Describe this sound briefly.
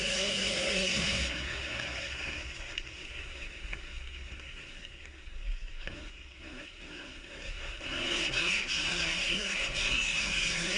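1989 Yamaha YZ125's single-cylinder two-stroke engine racing off-road, revving up and backing off over and over as the throttle is worked.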